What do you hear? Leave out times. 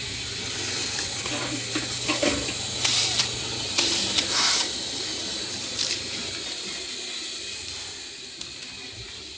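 Workshop sounds of plastic tubing being cut and deburred.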